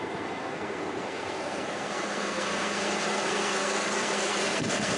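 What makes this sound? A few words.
vehicle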